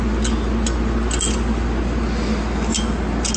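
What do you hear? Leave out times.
Light, irregular metal clicks and taps from the pressure regulator valve spool, springs and spring seats being handled and worked into the valve bore of an E4OD/4R100 transmission pump, over a steady low hum.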